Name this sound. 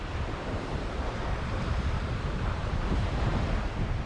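wind and surf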